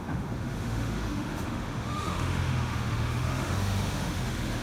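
Steady low rumble of a motor vehicle's engine running.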